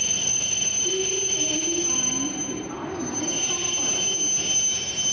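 W7 series Shinkansen train rolling slowly into the platform as it arrives, with a steady high-pitched whine and squeal from wheels and brakes over lower wavering tones. The sound drops in loudness near the end as the train slows to a crawl.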